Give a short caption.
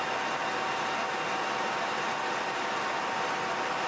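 Colchester Master 2500 geared-head centre lathe running while turning a bar, a steady whir with a constant gear whine.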